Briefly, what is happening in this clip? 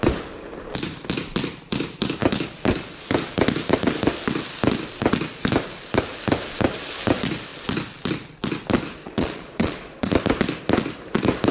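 Consumer firework barrage cakes firing.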